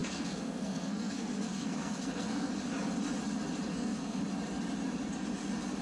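CSX freight train's covered hopper cars rolling past, a steady rumble of steel wheels on the rails with faint clicks.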